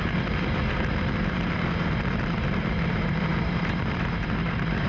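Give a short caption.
Race car engine at race pace, heard loud and close from an onboard camera.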